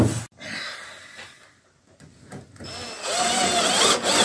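A brief knock at the start. About three seconds in, a cordless drill-driver runs into the edge of a plywood panel for about two seconds, its motor whine wavering up and down in pitch.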